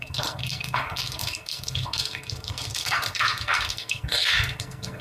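Mustard seeds crackling and popping in hot oil in a metal kadhai, a rapid, irregular run of small pops. About four seconds in, a brief louder sizzle as cumin seeds go into the oil.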